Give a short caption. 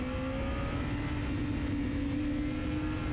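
An engine running continuously.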